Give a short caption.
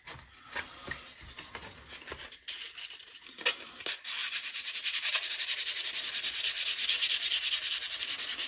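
Hand-sanding rust off the steel blade of a Model 1893 Spanish bayonet with 320-grit sandpaper: a steady dry hiss of paper rubbing on metal. Light knocks and rustles of the sandpaper being handled come first.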